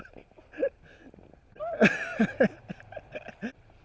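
A burst of short vocal cries, each falling in pitch, about two seconds in, with a fainter cry just before.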